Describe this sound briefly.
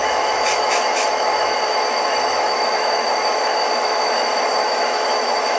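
Model train running on the layout: a steady whirring and rolling noise.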